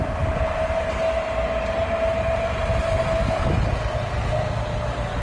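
Kawasaki ZX-25R inline-four engine running at a steady high pitch under way, heard as one sustained whine that fades out about four seconds in. A heavy low rumble of wind buffets the microphone throughout.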